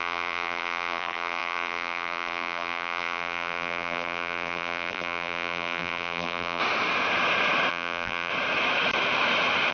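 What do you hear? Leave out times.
Whitewater rapid rushing steadily over rocks, with a few brief knocks.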